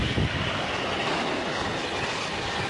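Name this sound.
freight train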